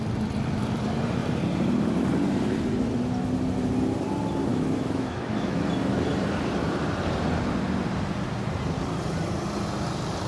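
Motorcycles and other road traffic passing close by, small engines humming, rising and falling in pitch as they go over the crossing.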